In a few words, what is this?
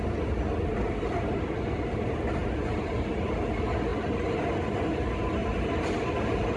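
subway train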